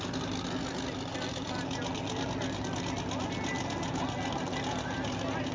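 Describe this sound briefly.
Powerboat engine running with a steady low drone.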